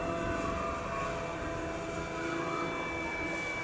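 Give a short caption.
Engine and propeller of a 1/4-scale DH82 Tiger Moth radio-controlled model biplane in flight, running at a steady pitch and fading slowly as the plane flies away.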